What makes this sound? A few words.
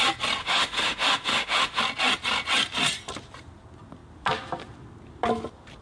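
hatchet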